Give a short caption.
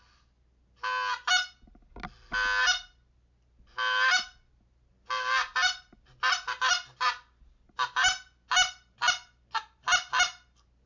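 Hand-blown goose call.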